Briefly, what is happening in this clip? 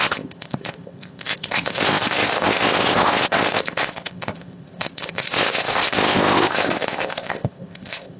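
2016 Topps Stadium Club foil card-pack wrappers being torn open and crinkled.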